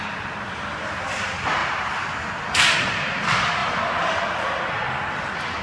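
Ice hockey play: skates scraping on the ice with scattered stick clacks, and one sharp puck impact about two and a half seconds in, the loudest sound.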